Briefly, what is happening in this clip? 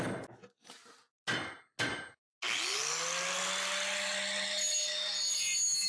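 About six hammer blows on a punch, trying to drive a stuck 70-year-old kingpin wedge pin out of a 1955 Buick Special front spindle.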